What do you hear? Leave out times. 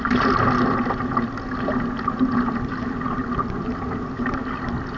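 Water rushing and splashing along an ocean ski's hull as it is paddled through choppy sea, with a splash from a paddle blade on each stroke and wind on the microphone.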